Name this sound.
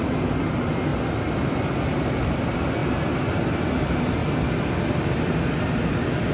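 train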